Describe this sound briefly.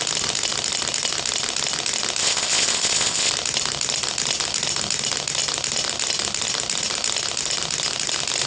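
Six-cylinder rotary Ringbom Stirling engine running, with a rapid, steady clicking as each piston works against its displacer and throws it back and forth.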